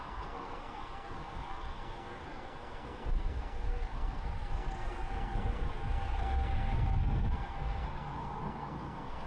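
A steady engine hum, with gusts of wind buffeting the microphone that grow louder about halfway through.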